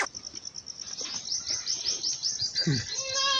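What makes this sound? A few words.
goat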